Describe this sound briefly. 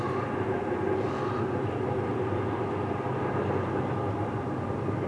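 A CP double-stack freight train led by GE AC4400CW and ES44AC diesel locomotives passes with a steady, loud diesel drone.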